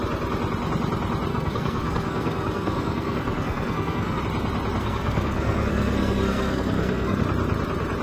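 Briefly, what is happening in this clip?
Small farm tractor's diesel engine running steadily as it drives along at road speed, a continuous pulsing rumble.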